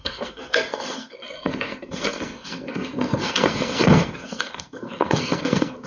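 Cardboard box flaps being opened and inner cardboard packaging handled: irregular rustling and scraping with a few sharp knocks, the loudest about three and a half seconds in.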